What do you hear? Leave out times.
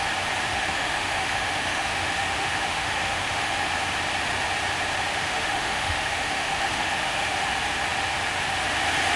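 Sapphire Radeon HD 7970 reference blower-style cooler fan running at 60% speed: a steady rush of air with a steady whine.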